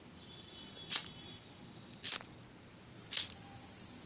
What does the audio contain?
Sound effects > Human sounds and actions
FIREIgnite lighter initial hissy sparkly sound not getting fire NMRV FSC2
trying to lioght a lighter but no fire comes up